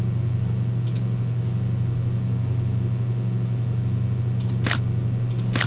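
Mouse clicks over a steady low electrical hum. There is one faint click about half a second in, then a sharper click about four and a half seconds in and a quick pair near the end.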